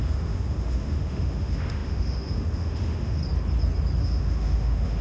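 A faint, high insect trill that grows clearer after about two seconds, over a steady low rumble of outdoor background noise.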